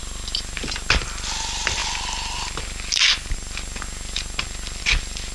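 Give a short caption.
Scattered small clicks, clinks and knocks of objects being handled on a table, over the steady hum and hiss of an old optical film soundtrack.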